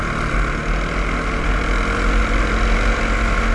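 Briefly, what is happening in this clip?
Single-cylinder four-stroke quad bike engine running under way, its pitch rising and falling as the throttle opens and eases, with a heavy low rumble of wind on the microphone.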